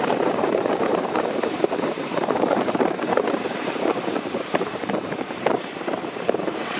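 A NetJets Cessna business jet's engines heard through heavy wind buffeting on the microphone: a steady rush that flutters with the gusts and has no clear engine tone.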